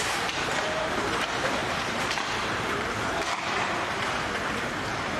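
Ice hockey game sound in an arena: a steady rush of skates on the ice and crowd noise, broken by a few sharp clacks of sticks and puck.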